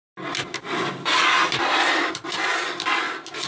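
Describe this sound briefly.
Small magnetic balls clicking and snapping together in quick, irregular clicks, with stretches of rattling scrape as rows of balls are rolled and pressed into a flat sheet.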